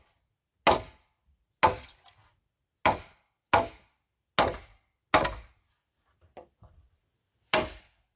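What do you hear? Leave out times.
Machete chopping into a green bamboo pole resting on a wooden block.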